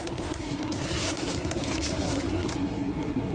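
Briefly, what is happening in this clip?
Steady rumble of a Thai overnight sleeper train running, heard from inside the carriage.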